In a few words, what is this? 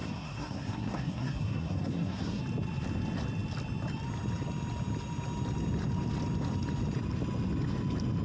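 outboard motor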